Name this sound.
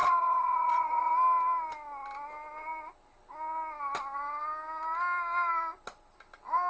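baby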